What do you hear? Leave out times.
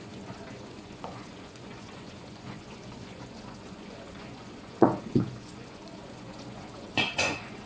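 Pot of kimchi nabe hotpot simmering with a steady soft bubbling.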